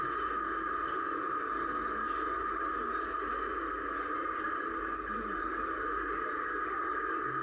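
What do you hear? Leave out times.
Steady, unchanging hum from a laptop's speakers playing several videos at once, their layered soundtracks blurring into one drone with no words.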